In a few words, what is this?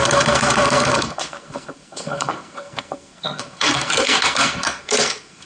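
sewing machine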